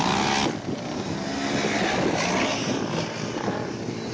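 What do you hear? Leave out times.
Loud, distorted sound of off-road vehicle engines running and revving, with the pitch rising and falling.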